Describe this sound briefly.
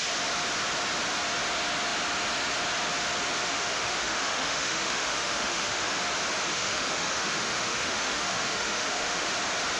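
Car wash air-dryer blowers running at full blast, a loud, steady rush of air with a faint steady whine that comes and goes.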